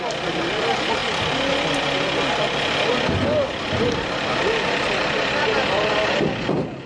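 Dense, continuous din of many men shouting over one another among a packed scrum of horsemen in a kopkari (buzkashi) game. It dips briefly near the end.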